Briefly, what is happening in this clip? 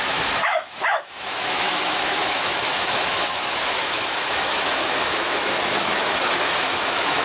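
Lionel toy trains running on the layout's track.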